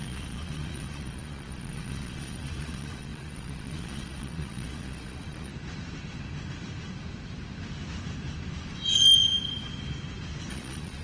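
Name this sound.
freight train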